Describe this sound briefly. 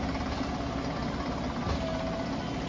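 Heavy diesel engine of the loading machinery (backhoe loader or farm tractor) running steadily and loud, with a faint whine that comes and goes.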